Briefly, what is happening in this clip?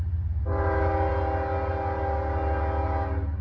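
Diesel freight locomotive approaching, its engine a low rumble growing steadily louder.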